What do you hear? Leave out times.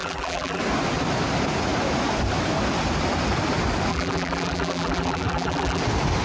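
Steady rush of the Tiu Kelep waterfall and the rocky stream below it, an unbroken wall of water noise.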